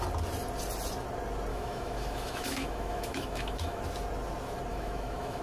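Paper and a tape measure rustling as they are moved, then three light knocks as a plastic pattern ruler is set down on the paper, over a steady background hum.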